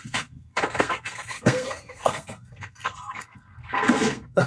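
A man's pained yells and cries from a film soundtrack, with a few sharp knocks mixed in; the loudest cry comes near the end.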